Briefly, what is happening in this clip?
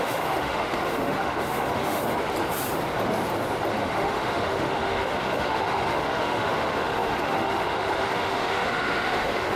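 Seibu Railway 3000 series electric train running along the track, heard from the front cab: a steady rumble of wheels on rails with a few faint high steady tones over it.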